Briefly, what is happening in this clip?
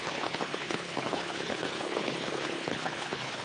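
Steady rain falling on forest leaves and branches, a continuous hiss dotted with many separate drop hits.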